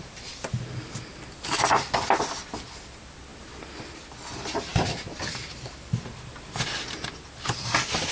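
Sheets of patterned scrapbooking paper rustling as they are lifted, flipped over and laid back down, in several short handling bursts. The loudest is about one and a half seconds in and another cluster comes near the end.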